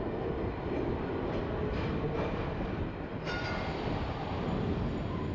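A 1928-built Milan 'Ventotto' tram rolling slowly along street rails, a steady low rumble from its wheels and running gear. One sharp click sounds about three seconds in.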